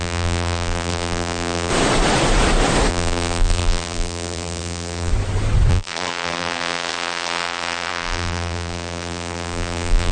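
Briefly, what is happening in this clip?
Ocean surf rushing, swelling and fading.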